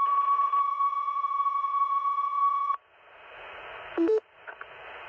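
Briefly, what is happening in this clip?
Fire dispatch tone-out heard through a radio scanner.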